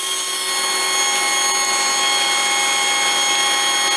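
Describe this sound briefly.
Powermatic table saw running steadily, its blade crosscutting a thick hardwood board several times, the sound changing as each cut goes through.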